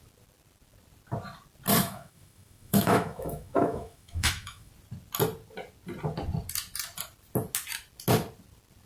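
K'nex plastic rods and connectors clicking and knocking as they are snapped together and handled. A string of sharp clicks starts about one and a half seconds in; the loudest come near the start and just before the end.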